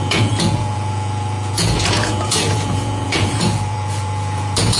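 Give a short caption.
Gallon-cap injection moulding machine running with a steady hum.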